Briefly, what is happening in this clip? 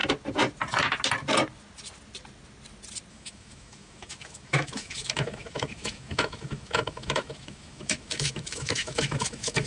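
Irregular small metal clicks, scrapes and rattles as the sheet-metal parts of an electric barbecue are taken apart by hand and with a screwdriver: the heating element lifted out, screws worked at the gear plate, and the gear plate with its motor pulled free.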